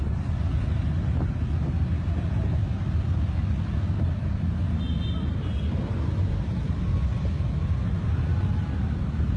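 A large group of motorcycles riding together at low speed: many engines rumbling at once in a dense, steady low drone that starts abruptly.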